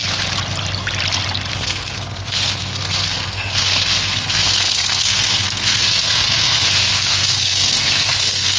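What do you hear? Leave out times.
Garden hose spraying water into a plastic kiddie pool.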